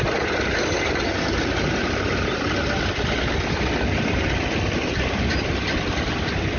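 A vehicle engine running steadily, under a dense low rumble.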